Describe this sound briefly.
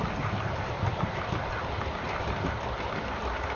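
OO gauge model train of Pullman coaches running along the layout's track, with light clicking from the wheels.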